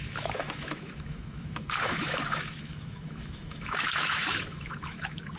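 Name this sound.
water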